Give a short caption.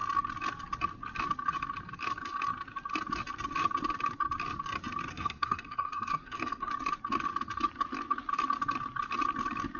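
Bicycle and handheld camera rattling and clicking as the bike rides over a rough road, with a steady high whine underneath.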